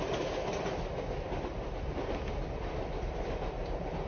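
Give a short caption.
Ichibata Electric Railway electric train running at steady speed, heard from on board: a continuous rumble of wheels on rails with a few faint clicks.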